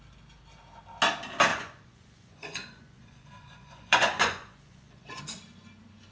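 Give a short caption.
Dinner plates clattering as they are pulled from a dishwasher's bottom rack and stacked on a countertop.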